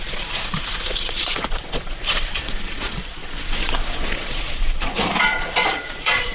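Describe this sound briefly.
Irregular chopping strikes and clinks of a steel dodos chisel on a pole cutting into oil palm frond stalks.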